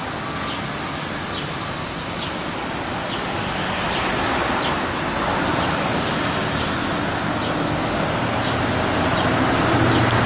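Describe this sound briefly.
Street traffic rumbling.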